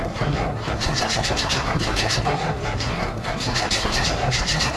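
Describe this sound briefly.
Straight-piped 6.5L V8 turbo diesel of a 1996 Chevy K1500 cranking and firing unevenly as it struggles to catch on a cold start, a sign of bad glow plugs. It makes a rough, uneven clatter of pulses.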